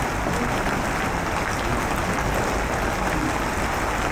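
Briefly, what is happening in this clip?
Steady, even crackling patter of background noise, a rain-like ambience, quiet throughout.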